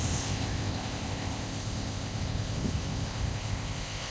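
Wind buffeting the phone's microphone outdoors: a steady low rumble with a hiss over it.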